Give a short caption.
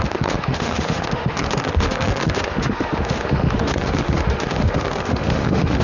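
Heavy rain in a storm, with dense raindrops pattering close to the microphone as many quick irregular clicks over a steady hiss and a low rumble underneath.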